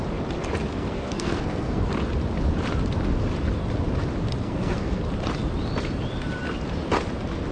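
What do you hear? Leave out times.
A hiker's footsteps on a dirt forest trail, heard as scattered knocks and scuffs over a steady low rumble of noise on the microphone.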